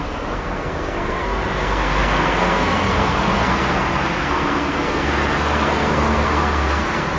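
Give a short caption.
Rush-hour street traffic: a steady wash of car engines and tyre noise.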